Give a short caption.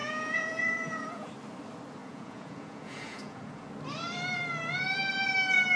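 Ginger domestic cat giving three long, drawn-out yowls.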